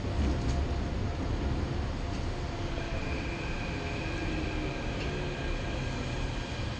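Running noise of a moving passenger train heard from inside the carriage: a steady low rumble of wheels on the rails. A thin high tone joins it about two and a half seconds in and fades a couple of seconds later.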